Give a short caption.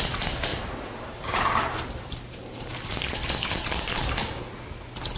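Barber's scissors snipping hair in quick runs of metallic clicks, in three bursts, with a softer rustle in the gap between the first two.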